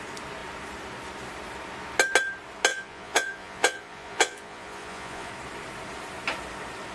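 A wooden spatula knocked against a stainless steel pan, about six sharp taps roughly two a second, each with a short metallic ring. One fainter tap follows near the end.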